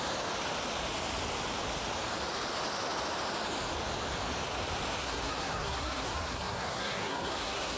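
Surf breaking and washing up a sandy beach in a steady roar, with wind buffeting the microphone underneath.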